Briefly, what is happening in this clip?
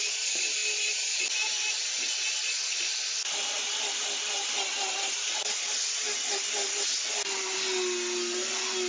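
Handheld angle grinder with a sanding disc running continuously, sanding a wooden ring: a steady motor whine over the hiss of abrasive on wood.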